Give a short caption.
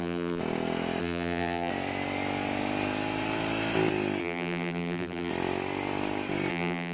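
Yamaha XMAX 250 scooter's single-cylinder engine revved through its original muffler, which has been hollowed out for a racing sound.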